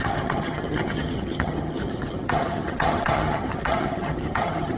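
Chalk writing on a chalkboard: a string of sharp, irregular taps and short scratches as letters are stroked out.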